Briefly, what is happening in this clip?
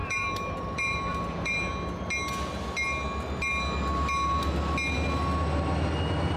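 Pair of Reading and Northern diesel locomotives passing close by, engines running.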